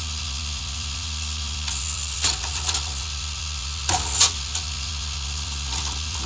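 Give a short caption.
International rear-loader garbage truck's diesel engine running steadily at raised speed to drive the hydraulics while the cart tipper dumps a cart and the New Way packer blade compacts the load.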